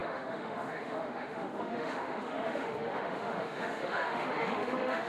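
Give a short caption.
Indistinct crowd chatter: many people talking at once.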